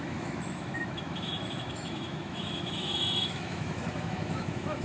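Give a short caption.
Road traffic.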